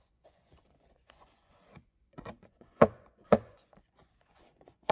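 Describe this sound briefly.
Hands handling a Hot Wheels blister-card package: the cardboard backing and clear plastic blister rustle and crinkle, with scattered sharp taps and clicks.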